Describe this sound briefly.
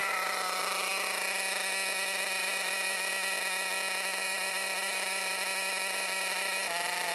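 Small nitro RC car engine idling steadily for most of the stretch.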